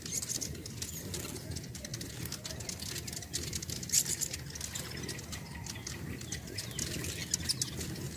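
A crowd of hummingbirds feeding and chasing one another, giving high, squeaky chips and twitters that come thick and fast, with sharper bursts about three and a half seconds in and near the end. A low wing hum runs underneath.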